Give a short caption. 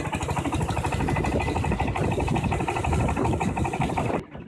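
Exposed single-cylinder diesel engine of the walking-tractor type, driving a small truck, running loud and steady.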